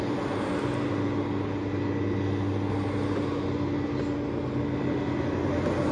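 Steady low vehicle hum with a constant drone tone, as heard from inside a parked car with its door open.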